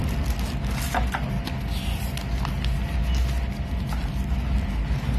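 Plastic packaging crinkling and rustling as hands unwrap it, with scattered sharp crackles, over a low steady hum.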